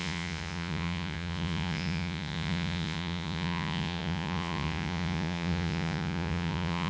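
A steady low rumble of a running engine.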